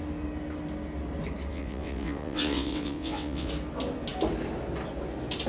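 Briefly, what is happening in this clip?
KONE traction elevator running: a steady low hum with a steady tone above it, overlaid by frequent metallic clicks and rattles.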